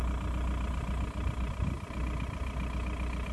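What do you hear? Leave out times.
A car driving along a road, heard from inside the cabin.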